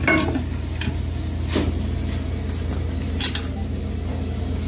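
Bolts and a steel mounting bracket being handled and fitted by hand: a few light metal clinks, about a second and a half apart, over a steady low hum.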